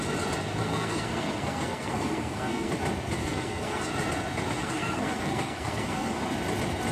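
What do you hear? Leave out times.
Ex-JR East 205-series electric commuter train passing close by: a steady rumble of steel wheels on the rails, with faint clicks over the rail joints.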